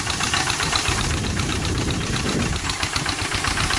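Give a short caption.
Two-wheel hand tractor's single-cylinder diesel engine running steadily with a rapid, even knocking beat while it pulls a plough through dry field soil.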